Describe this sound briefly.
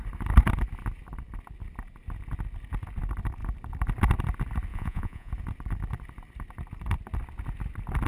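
Mountain bike rolling over a rocky dirt trail: tyres crunching on gravel while the chain and frame rattle over bumps.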